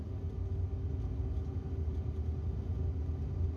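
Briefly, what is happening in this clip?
Steady cabin rumble of a Bombardier CRJ900 jet rolling along the ground, its rear-mounted turbofans running evenly with a faint hum over the low rumble.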